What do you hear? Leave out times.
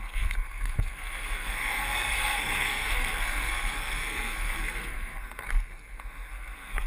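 Mountain bike riding fast down a dirt trail: a rushing of wind on the microphone and tyres on packed dirt that swells and eases several times, with a low buffeting rumble and scattered knocks and rattles from bumps.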